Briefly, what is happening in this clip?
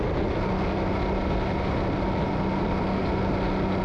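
Yamaha Ténéré 700's parallel-twin engine running at a steady cruise over a constant rush of wind and road noise.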